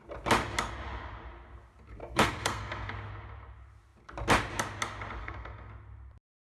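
Loud cinematic impact hits with a long echoing tail, struck in groups about every two seconds over a low steady drone. The sound cuts off abruptly about a second before the end.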